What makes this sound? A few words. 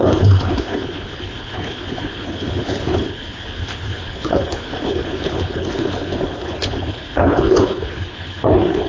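hand tools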